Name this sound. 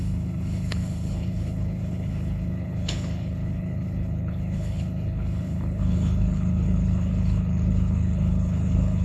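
machine hum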